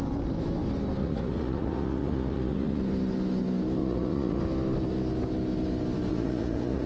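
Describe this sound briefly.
Onboard sound of an Aprilia sport bike's engine at hard throttle on track, its pitch climbing and dropping back in steps with each upshift, with wind rush.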